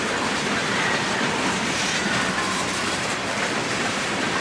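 Freight train cars rolling past, a steady noise of steel wheels running on the rails.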